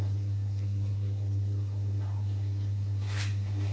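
A steady low hum, with a brief soft rustle a little after three seconds in.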